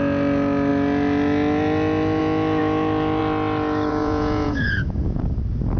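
BMW E36's M52 inline-six revving hard and held at high revs, a loud steady engine note that climbs slightly about one and a half seconds in, then falls away about four and a half seconds in as the throttle is lifted. Road and wind noise fill the rest.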